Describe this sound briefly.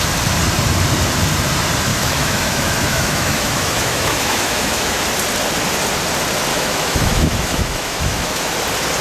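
Heavy rain pouring in a storm, a dense steady hiss.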